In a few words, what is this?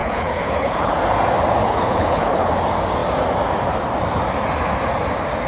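traffic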